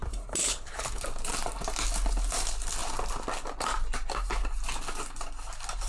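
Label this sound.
card pack wrapper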